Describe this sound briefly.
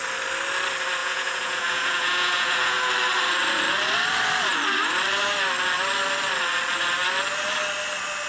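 FPV quadcopter's brushless motors and propellers whining, the pitch rising and falling with the throttle.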